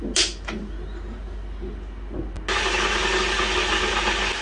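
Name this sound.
electric kettle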